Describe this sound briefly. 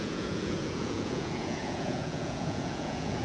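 Rainbow Falls, a very tall waterfall plunging into a rock pool: a steady, loud rushing roar of falling water.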